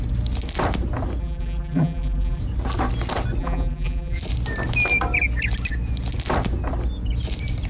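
Thin wooden mould strips cracking and clicking as they are pried by hand off a small cast concrete column, in scattered sharp snaps.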